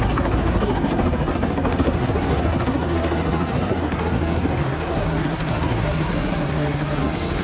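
Light two-blade helicopter running close by on the helipad, its engine and turning rotor giving a steady, loud noise; a faint high whine joins in about four and a half seconds in.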